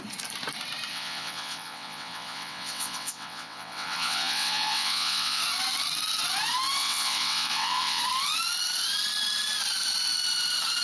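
Lama V3 coaxial electric RC helicopter spinning up about four seconds in. Its rotors make a steady rush of air, and its motors whine, the pitch wavering up and down as the throttle changes. A few light clicks come before it.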